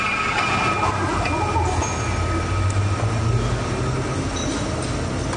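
Metal lathe running with steady machine noise and a low hum; a high whine fades out about a second in.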